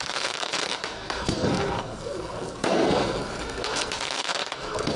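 Multi-shot aerial fireworks firing: sharp bangs of small shells bursting at irregular intervals, some in quick clusters, with crackling between the reports.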